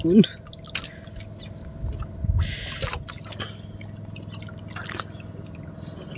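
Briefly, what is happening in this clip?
Water dripping and splashing off a wet fishing handline as it is pulled in hand over hand.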